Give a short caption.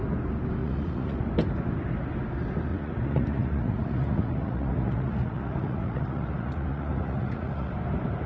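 Steady low background noise on a small fishing boat, with a few sharp knocks.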